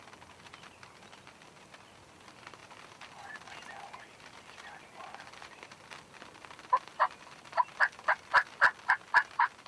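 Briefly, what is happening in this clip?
Wild turkey yelps.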